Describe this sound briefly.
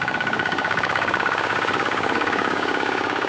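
Kubota ZT155 single-cylinder diesel engine of a two-wheel power tiller running under load as it pulls a loaded trailer through mud.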